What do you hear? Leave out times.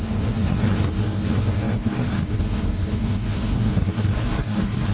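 FPV drone's electric motors and propellers humming steadily as heard from its onboard camera, with some wind noise on the microphone.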